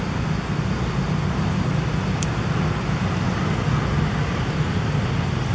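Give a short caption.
Steady low rumble of background road-traffic noise, even throughout, with a couple of faint sharp ticks late on.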